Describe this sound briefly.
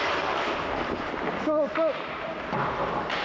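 Ice-rink play with players shouting and skates scraping on the ice.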